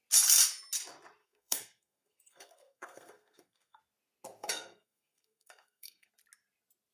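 Clinks and knocks of a ceramic bowl of raw eggs being set down and the eggs handled, then an egg tapped against the bowl to crack it a little under four and a half seconds in, followed by faint shell sounds as it is pulled apart.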